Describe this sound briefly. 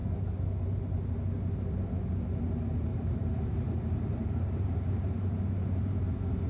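Twin Cummins LTA50L V16 diesel engines of a GE locomotive idling, a steady low drone that holds even throughout.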